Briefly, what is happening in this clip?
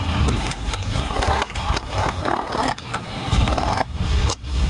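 Sandpaper rubbed by hand over a wooden knife handle: continuous rapid rasping strokes, with a low rumble underneath.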